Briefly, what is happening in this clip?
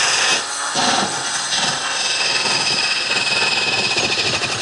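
Ryobi cordless drill spinning a wire wheel brush against a metal coolant pipe held in a vice, a steady motor whine under a harsh scratching, scrubbing off old grime and corrosion. It runs in several stretches with abrupt changes in level.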